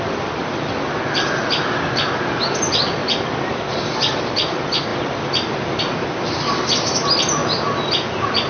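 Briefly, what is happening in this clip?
Early-morning outdoor recording of small birds chirping.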